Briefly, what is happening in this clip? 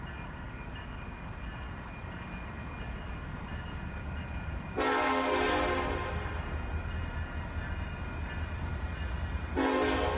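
Diesel locomotive air horn sounding a multi-note chord in separate blasts, long and short, the grade-crossing warning.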